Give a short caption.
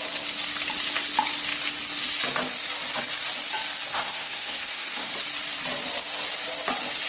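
Sliced onions, green chillies and curry leaves sizzling in hot oil in a nonstick pan, stirred with a spatula. A steady frying hiss with scattered clicks and scrapes from the spatula.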